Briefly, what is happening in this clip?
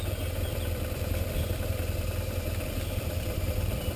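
Motorcycle engine running steadily as the bike rides along at an even pace.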